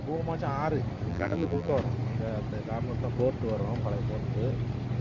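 A person talking continuously over a steady low hum.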